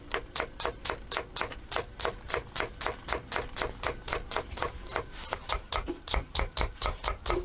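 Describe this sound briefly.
Steel cleaver slicing bitter melon on a wooden chopping board.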